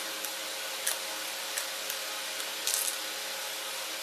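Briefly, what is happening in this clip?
Crisp crunching clicks of raw long red chillies being bitten and chewed, about a dozen short snaps scattered irregularly, over a steady background hiss with a faint hum.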